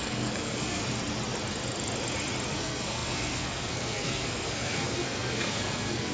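Candy demoulding line machinery running: conveyor and brush-roller drive motors giving a steady whirring rush with a low hum underneath.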